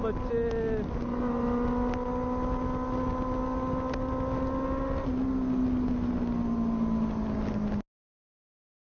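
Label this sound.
motorcycle engine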